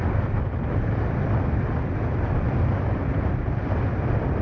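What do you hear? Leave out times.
Loud, steady wind noise buffeting the microphone, mixed with the rush of water, as a slalom windsurfer planes at speed. It goes on without a break.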